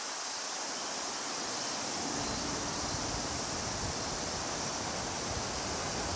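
Steady outdoor ambience: an even hiss, with wind rumbling on the microphone from about two and a half seconds in.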